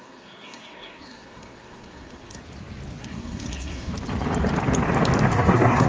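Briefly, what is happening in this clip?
Summer thunderstorm.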